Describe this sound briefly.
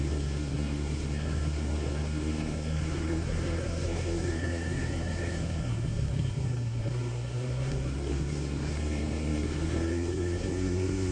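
ATV engine running under way, its pitch rising and falling several times as the throttle changes, over steady noise from the tyres on a gravel trail.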